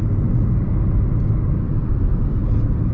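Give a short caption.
A 2009 Hyundai i20 with the 1248 cc four-cylinder petrol engine, driving along at an even pace: a steady low rumble of engine and road noise.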